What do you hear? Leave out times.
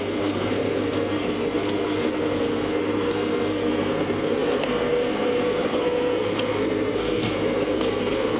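New Flyer C40LF CNG city bus heard from inside the cabin: its Detroit Diesel Series 50G natural-gas engine and Allison B400R automatic transmission pull away.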